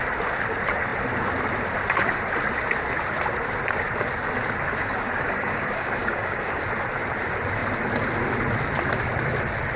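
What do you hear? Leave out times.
Shallow mountain creek running over rocks, a steady rush of water.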